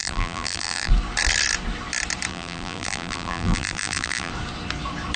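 Rotating dive bezel of an Omega Seamaster Professional 2220.80 being turned with a hose-clamped PVC bezel-removal tool, its ratchet clicking in about seven short runs of rapid clicks.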